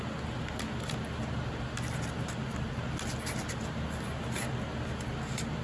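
Paper pinwheel blades being handled and pressed onto the centre pin, giving scattered small crinkles and clicks over a steady low hum.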